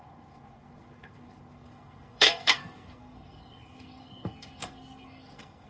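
Two sharp metal clanks about a third of a second apart, followed a couple of seconds later by two lighter knocks: metal parts and tools being handled at the car's front end during an engine swap.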